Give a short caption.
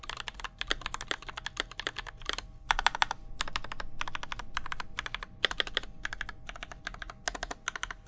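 Polygon 65% custom mechanical keyboard with a brass plate and 205g0-lubed Hippo linear switches being typed on, a fast, continuous patter of keystrokes.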